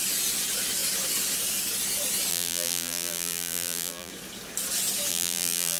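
Aerosol non-stick cooking spray hissing as it is sprayed across a glass baking dish: one long spray, a short break about three and a half seconds in, then a second long spray.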